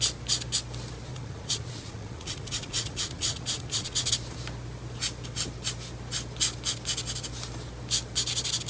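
Fine bullet tip of a Stampin' Blends alcohol marker stroking across cardstock: faint scratching in quick, short, irregular strokes.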